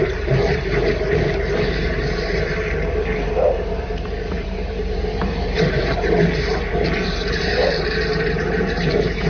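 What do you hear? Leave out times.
High-pressure drain jetter running, water rushing steadily through the pipe as the whip-hose nozzle works on the blockage.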